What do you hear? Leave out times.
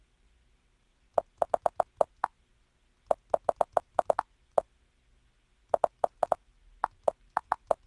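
Computer keyboard keys clicking in quick bursts of several strokes with short pauses between, as words are typed and deleted.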